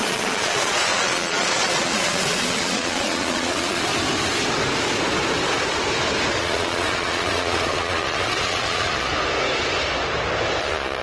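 Lockheed Martin F-35B Lightning's jet engine and lift fan running at high power in short-takeoff/vertical-landing mode as the jet makes a slow approach and lands. Loud and steady throughout, easing a little at the very end.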